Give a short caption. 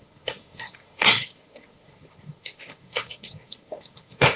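Wrapper of a 2008-09 Upper Deck Series 1 hockey card pack being handled and torn open, with the cards shuffled.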